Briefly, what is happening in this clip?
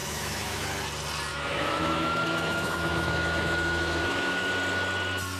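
Table saw ripping a wooden board lengthwise, the blade cutting with a dense hiss.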